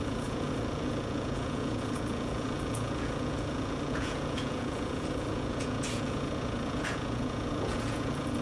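Steady low background hum, with a few faint light clicks as the airsoft pistol and its plastic hard case are handled.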